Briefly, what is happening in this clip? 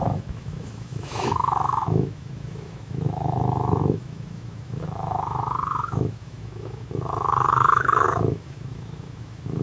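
A hairless cat purring steadily while being stroked.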